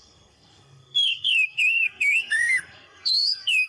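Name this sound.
magpie-robin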